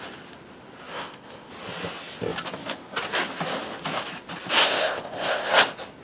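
Foam packing end caps being pulled off a cardboard box: foam scraping and rubbing against the cardboard, with a louder stretch of rubbing about four and a half seconds in and a sharp knock about a second later.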